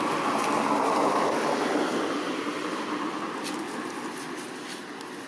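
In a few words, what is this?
vehicle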